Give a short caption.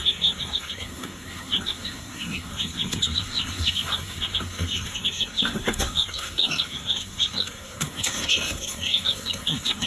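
Young pullets (rescued chickens) peeping faintly in quick high-pitched series.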